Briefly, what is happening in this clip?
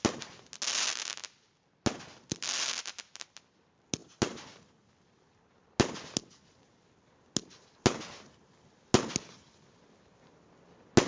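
Galaktika 25 consumer fireworks cake, a 25-shot 1.2-inch battery, firing shot after shot.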